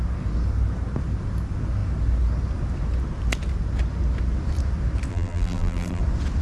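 Wind rumbling on the microphone, steady, with a few faint clicks in the second half.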